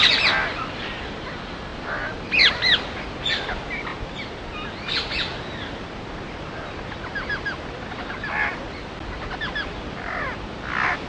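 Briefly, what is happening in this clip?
Birds calling and chirping: short, quick calls in scattered clusters over a faint steady hiss.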